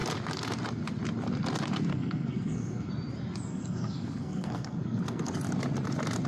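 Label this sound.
snack bag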